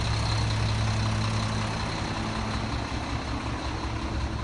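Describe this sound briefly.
Mack MR garbage truck's diesel engine idling steadily.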